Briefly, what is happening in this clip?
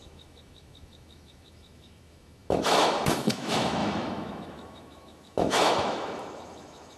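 Uberti Walker .44 percussion revolver fired with a heavy 55-grain charge behind a round ball.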